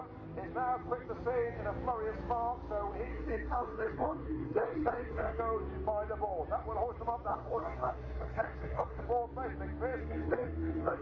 BSB 1998 ... Superbikes ... Race 2 ... commentary ... one point stereo mic to minidisk ... date correct ... time optional ...
England, UK, 6 September 1998, 15:30